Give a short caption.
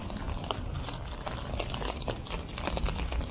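Steady rain: a dense, even patter of many small drops on wet ground.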